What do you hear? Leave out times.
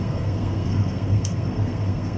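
Damp parboiled basmati rice being spooned onto marinated chicken in a metal pot, a soft squishing rustle over a steady low hum.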